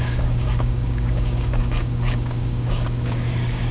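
Stylus scratching faintly on a tablet screen in short pen strokes while handwriting, over a steady low hum.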